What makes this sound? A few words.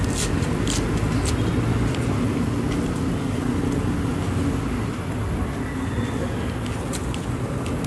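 lettuce chewing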